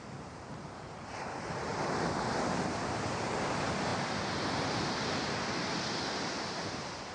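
Sea surf breaking on a shingle beach, one wave surging in and growing louder about one and a half seconds in, then easing off near the end.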